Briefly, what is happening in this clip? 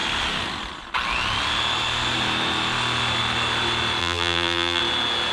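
Electric carving knife running, its small motor whining steadily as the reciprocating blades saw through a foam sheet.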